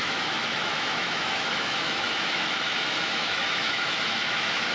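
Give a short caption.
A steam locomotive venting steam.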